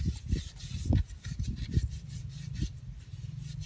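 Hands rubbing and packing damp soil around plastic pipe ends set in an earth bank, with a few dull thumps, the loudest about a second in.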